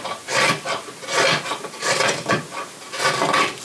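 Twca cam, a long-handled hooked crooked knife, slicing shavings out of green cherry wood in a string of quick rasping pull-cuts, a little more than one a second.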